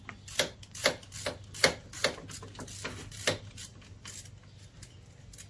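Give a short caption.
Hand ratchet clicking in irregular runs of sharp clicks as threadlocked brake-assembly bolts are run in.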